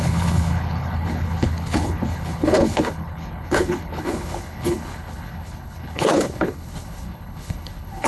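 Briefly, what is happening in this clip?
Chickens clucking in short, separate bursts while a coop is raked out.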